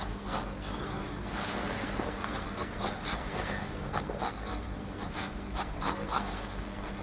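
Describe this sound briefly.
Pencil sketching on paper: quick, irregular scratchy strokes as the outline is firmed up, over a faint steady low hum.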